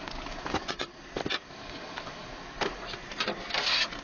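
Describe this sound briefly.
Metal wire skimmer knocking and clinking against the side of a stainless steel stockpot in irregular sharp taps while boiled vegetables are scooped out of the broth.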